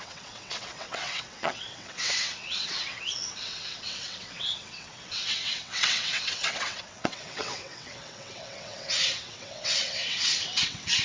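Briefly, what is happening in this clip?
Several birds calling outdoors, short high calls coming one after another and overlapping.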